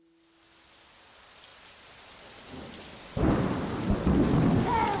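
Thunderstorm: rain hiss fades in out of near silence, then a loud crack of thunder hits a little over three seconds in and rolls on as heavy low rumble under the rain.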